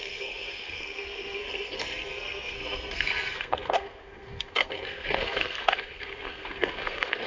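Tyres of a Lauf Anywhere gravel bike rolling down a gravel road, a steady rumbling hiss picked up by a camera mounted on the moving bike, with wind on the microphone and a few sharp clicks from the rough surface.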